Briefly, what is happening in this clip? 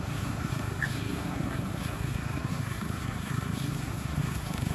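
Ariens riding mower's engine running steadily as the mower drives along.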